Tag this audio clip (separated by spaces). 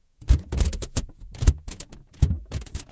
noise rustle thump